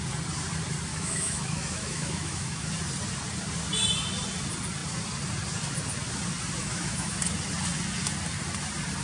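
Steady low outdoor rumble, like distant traffic, under a light hiss, with a short high-pitched chirp about three and a half seconds in.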